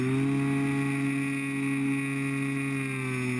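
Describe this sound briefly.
The electric motor and propeller of a ParkZone Extra 300 RC plane whine steadily in flight, muffled by the GoPro's waterproof housing.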